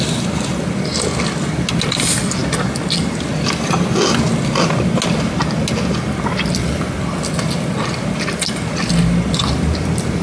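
Close-up mouth sounds of eating a fried chicken hot wing off the bone: quiet biting and chewing, with a few sharp clicks scattered through.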